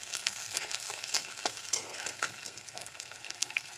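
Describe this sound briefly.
Garlic, cumin and freshly added ginger sizzling and crackling in hot oil in a metal kadhai.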